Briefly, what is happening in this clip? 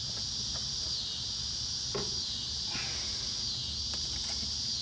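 Steady, high-pitched chorus of insects, running without a break.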